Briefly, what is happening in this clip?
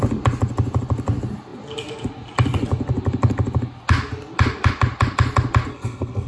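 Keys of a lubed Razer Huntsman Mini optical keyboard being pressed rapidly, giving fast clattering trains of keystrokes in several bursts with short pauses between.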